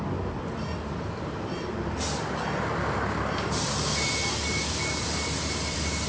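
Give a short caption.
Inside a city transit bus.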